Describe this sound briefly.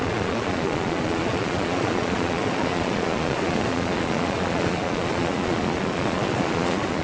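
Waterfall.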